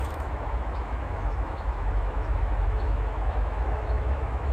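Steady rush of flowing river water, with a low rumble underneath.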